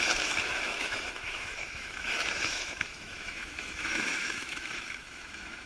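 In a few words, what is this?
snow sliding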